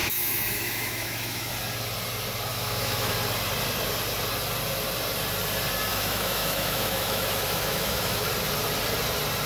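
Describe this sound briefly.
Diesel engine of a small bus labouring in low gear on a rough dirt road.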